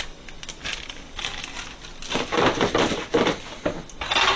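Thin plastic bag crinkling in irregular bursts as crickets are shaken out of it into a frying pan, loudest about halfway through and again near the end.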